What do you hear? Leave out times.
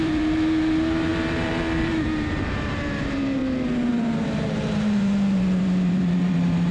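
BMW S1000RR superbike's inline-four engine heard from the rider's seat, with heavy wind rush.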